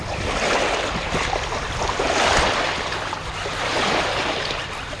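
Small waves washing against a muddy lakeshore, with wind buffeting the microphone: a steady rushing noise.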